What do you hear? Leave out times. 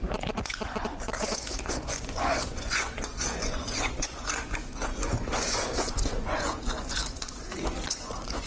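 Close-miked eating of golden fried balls: a continuous run of bites and chewing with crisp crunches and crackles of the fried crust, over a low steady hum.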